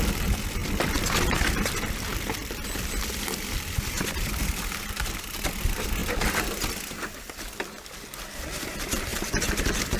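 Specialized Turbo Levo electric mountain bike rolling down a rough dirt trail: tyres crunching over leaves and stones, with the frame and chain rattling and sharp knocks from bumps, the loudest about half a second in.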